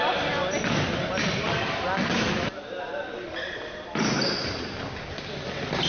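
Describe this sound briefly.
Futsal ball being kicked and bouncing on a hardwood gym floor in irregular sharp knocks, with players' shouts, all echoing in a large gymnasium.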